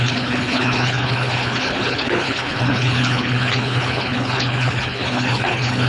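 Curry simmering and being stirred in a pot, over a steady low hum, with one sharp knock of the stirring utensil against the pot about two seconds in.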